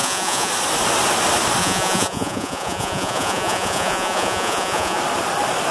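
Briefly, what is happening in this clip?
Steady rushing noise.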